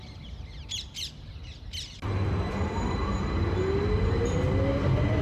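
Birds calling a few times with short chirps, then a sudden change to a London Underground train carriage running: a loud rumble with a motor whine rising steadily in pitch as the train picks up speed.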